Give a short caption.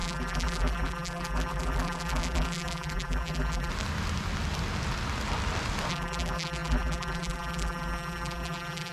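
City street traffic in the rain: a steady hiss of rain and wet road noise with the low rumble of passing vehicles.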